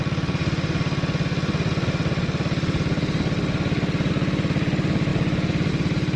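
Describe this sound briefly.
1932 Norton 16H's 500cc side-valve single-cylinder engine running while the bike rides along in top gear.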